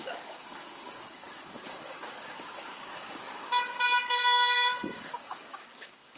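A vehicle horn gives one steady, loud honk of about a second and a half, starting about three and a half seconds in, over the hiss of street traffic.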